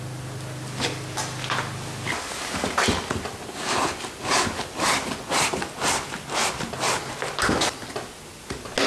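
A knobby Continental mountain-bike tire being worked onto its rim by hand: a run of short rubbing strokes of the rubber bead against the rim, about two a second, then a loud sharp snap near the end.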